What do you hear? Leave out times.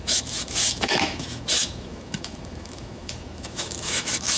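Kitchen knife slicing the skin off a firm mango in short scraping strokes.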